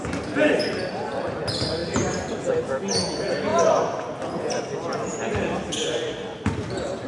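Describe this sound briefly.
Echoing gym noise at a pickup-style basketball game: voices of players and onlookers, a basketball bouncing on the hardwood floor, and short high sneaker squeaks.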